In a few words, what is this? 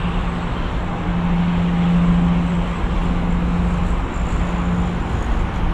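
traffic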